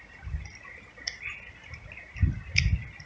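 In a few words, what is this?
cat eating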